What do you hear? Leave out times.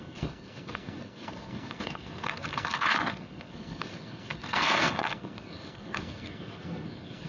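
Hands scooping, squeezing and crumbling dry red dirt in a tub: a steady gritty rustle broken by irregular louder crunches.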